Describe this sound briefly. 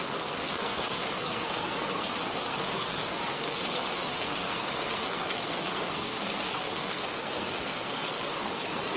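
Steady, even hiss like heavy rain, unchanging through the cuts between clips: a continuous rain-noise track laid over the footage rather than the clips' own sound.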